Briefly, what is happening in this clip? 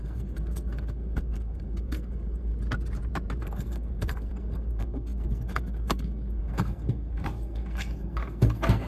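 Irregular clicks and light clinks of small metal and plastic parts and tools handled while a laptop is taken apart to remove its motherboard, over a steady low hum.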